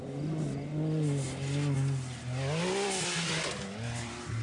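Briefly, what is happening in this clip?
Can-Am Maverick X3 side-by-side's engine revving up and down as it is driven hard around a motocross track.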